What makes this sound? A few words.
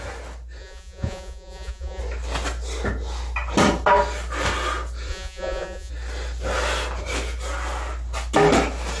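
wooden sword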